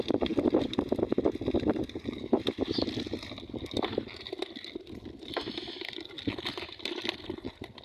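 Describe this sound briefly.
Wet netting being shaken out and small fish flapping and slapping as a fish trap's catch is emptied into a plastic crate, with water splashing and dripping. The sound is irregular.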